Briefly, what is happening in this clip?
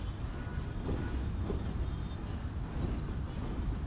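Passenger train coaches rolling slowly through the station yard, the wheels rumbling and clacking irregularly over the points and rail joints.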